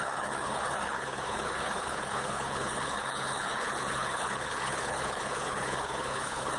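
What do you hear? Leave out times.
Helicopter running on the ground with its main rotor turning: a steady, loud turbine and rotor noise with a thin high whine, holding even without rising or falling.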